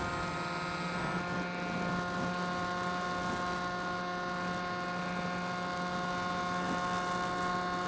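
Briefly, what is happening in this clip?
Drifter ultralight's engine and propeller running steadily in flight, a constant droning note.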